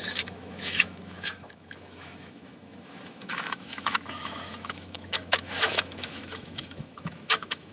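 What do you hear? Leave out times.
AR-15 rifle parts being handled and fitted back together by hand: scattered light metal clicks and scrapes.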